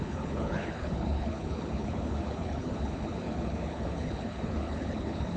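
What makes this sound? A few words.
room tone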